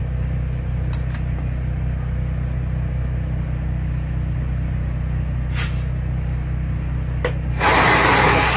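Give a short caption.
Dryer vent cleaning equipment running: a steady rush of air over a low motor hum as a rotary brush on a flexible rod spins in an exterior dryer vent, blowing lint out. A quieter steady hum comes first.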